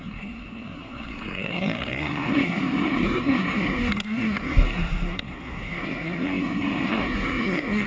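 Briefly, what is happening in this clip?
MX2-class motocross bike engine heard close from a camera mounted on the bike, revving hard and easing off again and again as the rider accelerates out of corners and up the hills, with wind on the microphone.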